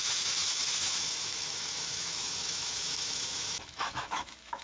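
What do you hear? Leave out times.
Light clicks and taps of mixing seasoned sliced onion in a glass bowl.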